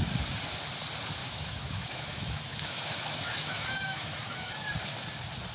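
Wind gusting on the microphone over a steady wash of water at the shore. A few faint short high tones come in about two and a half to three and a half seconds in.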